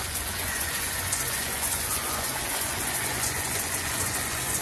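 Steady hiss and patter of falling water, like rain.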